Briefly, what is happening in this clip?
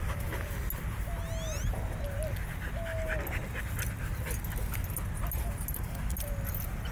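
A dog whimpering.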